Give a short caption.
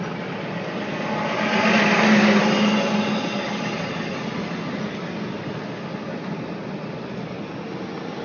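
Vehicle engine and tyre noise heard from inside the cab while driving slowly along a dirt site road.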